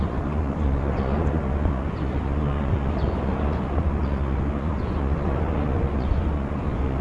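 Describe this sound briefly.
Outdoor background.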